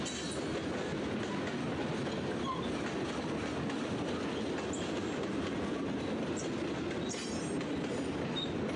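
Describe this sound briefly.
Railroad cars rolling past on the rails: a loud, steady rumble of wheels on track, with a few knocks and brief high wheel squeals now and then.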